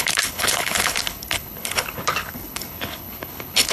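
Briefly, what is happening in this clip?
Plastic snack wrapper crinkling and tearing as a chocolate wafer bar is unwrapped by hand, in several bursts of crackly rustling with short pauses between.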